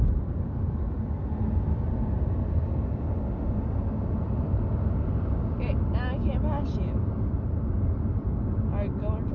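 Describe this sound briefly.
Steady low road and engine rumble heard from inside a moving car's cabin.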